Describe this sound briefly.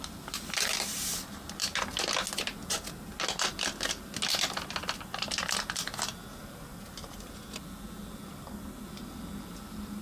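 Foil candy-powder packet from a Popin' Cookin' DIY candy kit being handled, crinkled and torn open, in several bursts of crackling with short pauses between.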